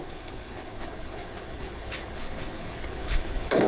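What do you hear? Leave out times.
White PVC vent pipe and fittings being handled and pushed onto a tankless water heater's vent collar: a few light plastic knocks and clunks.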